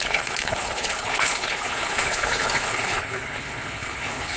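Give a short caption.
Chicken stew cooking in a metal pot: a steady hiss of simmering, with scattered clicks and scrapes of a spatula against the pot.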